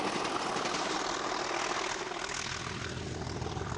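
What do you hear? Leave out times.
Pair of Class 37 diesel locomotives running light, their English Electric V12 engines drumming.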